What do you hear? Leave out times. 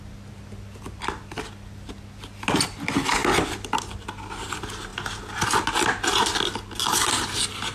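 Cardboard sunscreen carton being handled and opened by hand: flaps crinkling and scraping, with irregular clicks and light knocks on a wooden tabletop as the tube is slid out. A steady low hum runs underneath.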